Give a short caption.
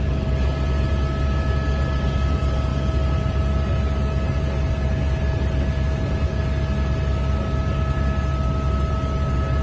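Helicopter cabin noise in level flight: a loud, steady low drone from the rotor and engine, with a steady whine of several high tones over it.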